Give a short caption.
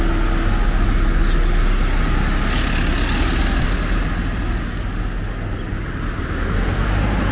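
Street traffic: cars driving past on a town road, with a deep rumble that swells and fades several times.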